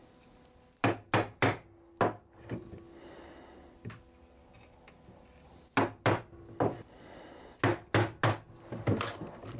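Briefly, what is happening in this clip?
Groups of sharp knocks on wood.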